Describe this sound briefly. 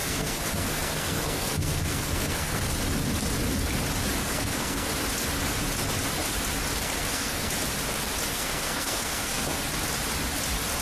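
Steady rain with a long roll of thunder.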